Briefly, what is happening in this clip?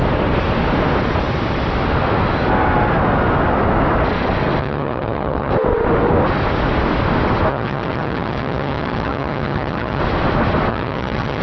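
FPV quadcopter's electric motors and propellers whining, their pitch sweeping up and down with throttle, under heavy wind rush on the onboard camera's microphone.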